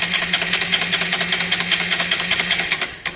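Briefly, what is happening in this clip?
Electric starter cranking the Honda Varadero 125's small V-twin engine in two attempts.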